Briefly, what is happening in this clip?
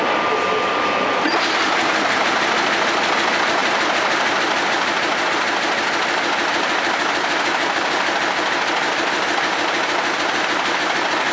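Industrial weaving loom running at speed: a loud, steady, rapid mechanical clatter of the weaving cycle.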